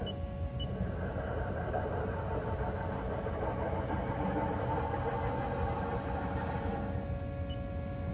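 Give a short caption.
Haas TL-3 CNC lathe running with a steady multi-tone machine whine over a low rumble.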